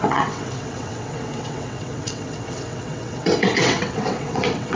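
Handling noise of a screwdriver and the bulb's heat-sink assembly on a wooden workbench. There is a soft knock near the start, two sharp clicks about three and a half seconds in, and lighter clicks near the end.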